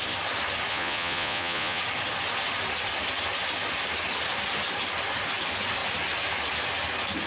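Spiced jackfruit, potato and onion sizzling steadily in oil in a kadai during the kosha (dry-sautéing of the masala) stage of a jackfruit curry.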